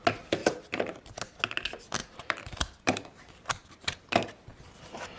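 Thick cardboard hexagonal game tiles being punched out of a punchboard sheet by hand: a string of irregular sharp snaps and clicks, about three a second.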